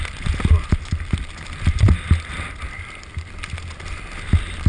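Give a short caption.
Skis hissing through deep powder snow with a steady rush, heard on a camera carried by the skier, broken by irregular thumps and knocks as the skier turns.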